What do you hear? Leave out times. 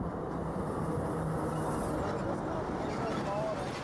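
Heavy diesel semi-trailer trucks driving past close by: a steady low engine drone under loud tyre and road noise.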